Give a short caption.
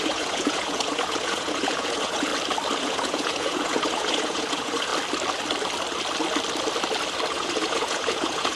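Shallow stream water trickling and running steadily over stones.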